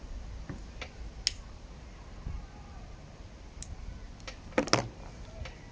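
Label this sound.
tobacco pipe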